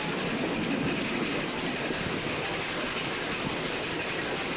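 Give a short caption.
An open passenger wagon running along the track behind a small heritage locomotive: a steady, even noise of wheels on rail and the wagon rattling.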